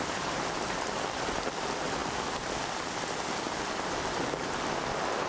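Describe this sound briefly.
Hail and torrential rain pelting the ground and roofs in a dense, steady hiss that does not let up.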